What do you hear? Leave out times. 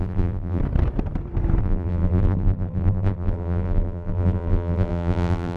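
Subaru STI's turbocharged flat-four engine driven hard on track, heard from inside the car, its note climbing and falling again and again as the car speeds up and slows for corners, over steady road noise.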